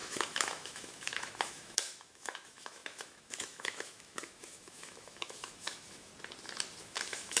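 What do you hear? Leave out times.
Sheet of Kami origami paper crinkling and rustling as it is folded and creased by hand, with irregular crackles throughout.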